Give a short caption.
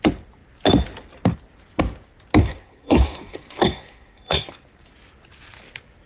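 Hatchet blows chopping branches off a felled tree trunk.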